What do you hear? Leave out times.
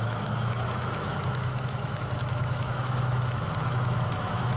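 DF200 diesel-electric locomotive pulling away with a train.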